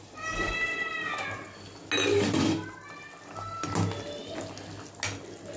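A cat meowing twice in long, drawn-out calls, mixed with sharp metallic clatters of pots and utensils, the loudest about two seconds in.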